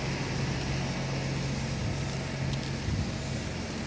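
A steady, low engine hum from running machinery, over a constant rush of open-air noise.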